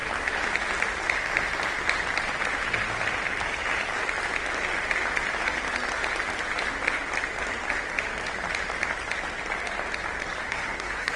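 Audience applauding: dense, steady clapping from many hands that eases off slightly near the end.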